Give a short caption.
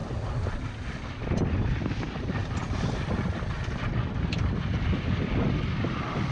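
A boat's engine running under way, with wind buffeting the microphone and water rushing past the hull, making a loud, steady noise.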